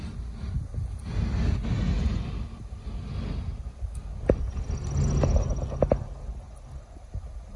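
Uneven low rumble of wind and handling noise on a phone microphone outdoors, with a few soft clicks about halfway through.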